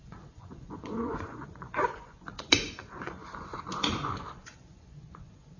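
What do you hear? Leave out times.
Rubber balloons squeaking and rubbing as hands handle them, with a few sharp clicks.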